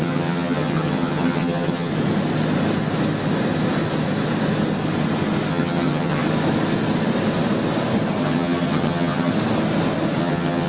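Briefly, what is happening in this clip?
Zenair 601 light aircraft's piston engine and propeller running steadily in flight, heard from inside the cockpit: a constant low hum over a broad rushing noise.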